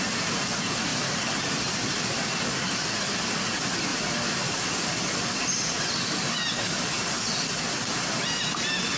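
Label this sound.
bird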